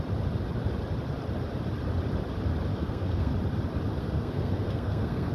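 Swollen river water pouring over a weir and rushing across its stepped apron: a steady rush of water with no let-up.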